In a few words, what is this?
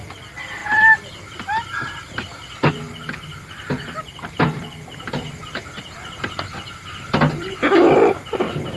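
chicken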